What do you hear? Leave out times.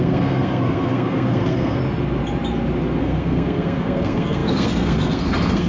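Cabin sound of a Mercedes-Benz Conecto NGT city bus under way.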